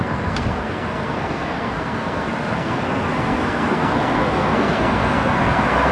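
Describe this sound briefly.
City street traffic.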